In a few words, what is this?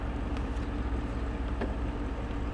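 engine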